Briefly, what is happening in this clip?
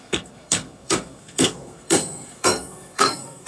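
Hand hammer striking a hot railroad spike on a steel anvil in hand forging.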